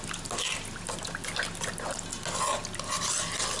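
A metal spoon stirring a runny yeast batter with lumps of scalded dough in an enamel bowl: wet sloshing with irregular clicks of the spoon against the bowl.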